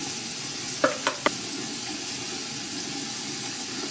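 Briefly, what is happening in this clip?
Bathroom sink tap running in a steady, loud stream.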